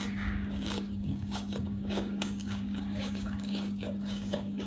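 Close-miked chewing of raw leafy greens and shredded vegetable salad: many short crisp clicks and crunches of mouth noise, over a steady low hum.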